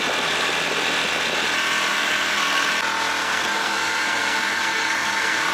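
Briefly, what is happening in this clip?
A small passenger boat's engine running steadily under way, with a rush of water and wind.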